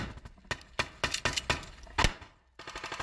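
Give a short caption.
Rifle gunfire: a string of sharp single shots.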